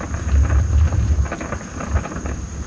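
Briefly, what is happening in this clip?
Gas canister stove burning under a titanium pot of boiling instant noodles, with a low, uneven rumble.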